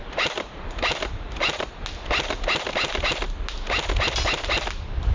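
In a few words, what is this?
airsoft gun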